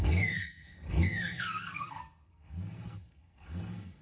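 Tires on the small-block-350-powered 1947 Hudson pickup squeal twice, each squeal falling in pitch, as the truck pulls away hard under throttle against its sticking brakes. Then the engine note surges briefly twice.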